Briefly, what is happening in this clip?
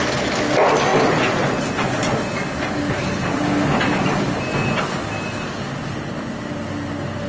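Link-Belt excavator demolishing a building: its diesel engine running under a continuous din of crunching, clanking debris and scraping metal.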